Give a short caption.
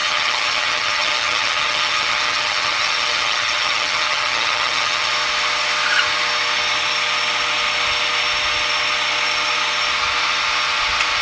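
Metal lathe running steadily while a freshly ground single-point tool bit takes a test turning cut along a round bar, with a steady gear whine over the cutting noise. The feed is probably too fast for the spindle speed, which the machinist blames for a rough surface finish.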